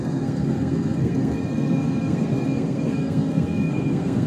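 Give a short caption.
Airbus A319's jet engines heard from inside the cabin, spooling up to takeoff thrust.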